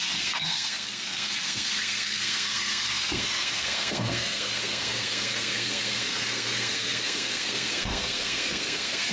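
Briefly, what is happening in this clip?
Knocks and clatter.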